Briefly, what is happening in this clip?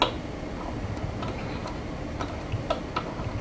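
A few small sharp plastic clicks and taps.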